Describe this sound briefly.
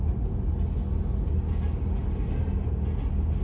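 Steady low rumble of a car driving on a city street: engine and tyre noise heard from inside the cabin.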